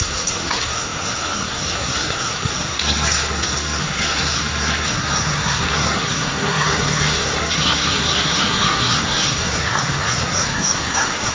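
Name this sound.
insect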